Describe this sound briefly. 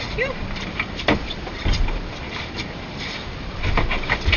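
Handling noise from scuba gear pressed against the camera.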